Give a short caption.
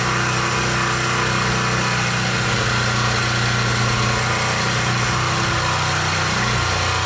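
Reciprocating saw (Sawzall) with a worn, burnt-out blade cutting through 1.5-inch motorcycle exhaust pipe held in a vise. It runs loud and without a break, its motor pitch wavering up and down as the cut goes on.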